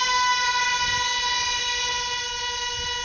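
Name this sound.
model airplane engine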